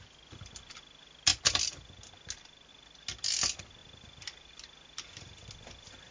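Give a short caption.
Scattered metal clinks and knocks of hand tools, a socket and ratchet being set on and lifted off the cylinder head nuts of a small two-stroke engine, over a faint steady high whine.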